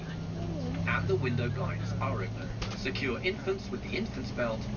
Soundscapes > Indoors
Airplane security announcement right before taking off Swiss airline Recorded with Tascam Portacapture X6
plane, aircraft, runway, field-recording, Announcement, takeoff, airplane, take-off